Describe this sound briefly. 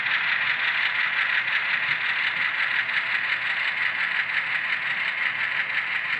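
HO-scale model freight cars rolling past on the track, wheels clattering and rattling steadily.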